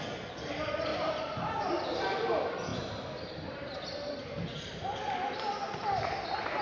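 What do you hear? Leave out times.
A basketball dribbled and bouncing on a hardwood gym floor during play, with players and the bench calling out, all echoing in a large gym.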